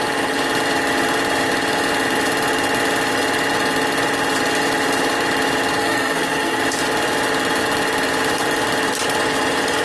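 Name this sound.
film projector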